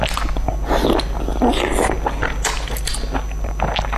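Close-miked eating sounds: wet biting and chewing of a fried piece of food dipped in chili sauce, with many irregular sharp mouth clicks and crackles.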